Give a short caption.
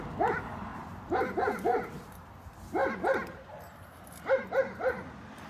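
A dog barking in short volleys of two to four barks, about six volleys.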